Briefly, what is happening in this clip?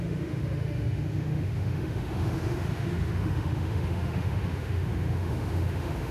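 Road traffic: a steady low rumble of motor vehicle engines on the street.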